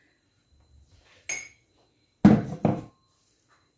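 Kitchenware being handled: a light clink about one and a half seconds in, then two sharp knocks close together about a second later, the second ringing briefly.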